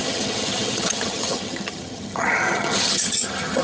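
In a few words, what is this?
hammer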